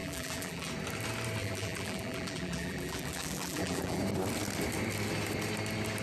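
Shark cordless stick vacuum running on shag carpet, sucking up seashells that rattle and crunch through the floor head in an irregular clatter over a steady motor hum. The clatter grows loudest about three and a half seconds in, as the head runs into the pile of shells.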